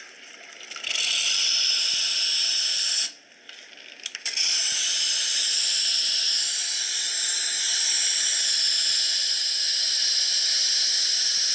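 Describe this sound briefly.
Espresso machine's hot-water spout dispensing near-boiling water onto a paper filter in a pour-over dripper, rinsing it.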